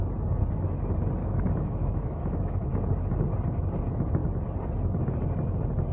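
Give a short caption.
Double-decker bus on the move, heard from inside: a steady low rumble of engine and road noise with a few faint knocks.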